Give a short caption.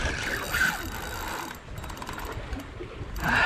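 A Daiwa BG 3000 spinning reel cranked hard against a hooked fish, its gears winding and clicking.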